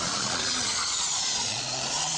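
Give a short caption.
Toyota Chaser's straight-six engine revving up and dropping back again and again, with the rear tyres squealing in long stretches as the rear-wheel-drive car slides.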